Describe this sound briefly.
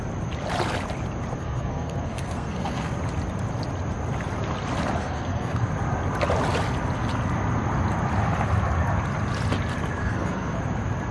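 Shallow stream water sloshing and splashing around bare legs as a person wades through it, over the steady sound of the running stream. Several sharper splashes stand out.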